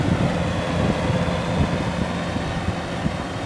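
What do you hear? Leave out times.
Kubota M6040 tractor's four-cylinder diesel engine running under load while ploughing a muddy paddy field.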